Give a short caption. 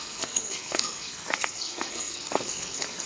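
Footsteps of several people walking on a paved path, a steady run of light shoe scuffs and taps.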